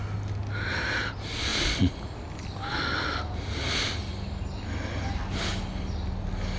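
A person breathing hard close to the microphone, in hissy breaths about one a second, with a single sharp click about one and a half seconds in.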